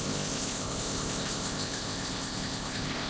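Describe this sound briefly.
Flood coolant gushing and splashing over a rough-boring cut in a HüllerHille NBH 170 machining center, with an URMA roughing head taking about 3 mm per side. A steady wash of noise with a few steady humming tones underneath.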